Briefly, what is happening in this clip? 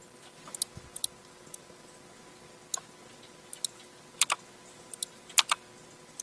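Computer mouse buttons clicking: scattered sharp single clicks and quick double clicks over near-silent room tone.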